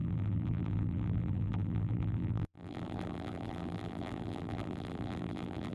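Road vehicle running with a steady engine hum, heard from inside the cabin, cut off suddenly about two and a half seconds in. Then a Hitachi HBU-20 diesel-electric locomotive idling steadily at the platform.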